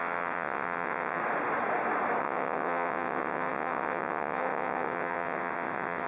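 Steady hiss of traffic tyres on a wet road, swelling a little as a police van drives past and easing near the end.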